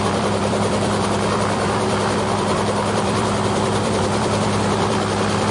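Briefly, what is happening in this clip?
Helicopter running steadily: a constant loud hum with two strong low tones and a fast, even pulsing from the rotor.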